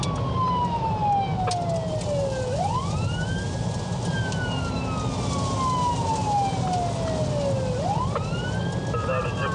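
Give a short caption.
Police car siren on wail, heard from inside the pursuing patrol car.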